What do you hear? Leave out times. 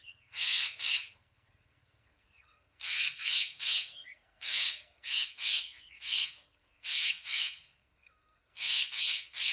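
Racket-tailed treepie calling: a long run of short, harsh calls, repeated in tight clusters of two or three.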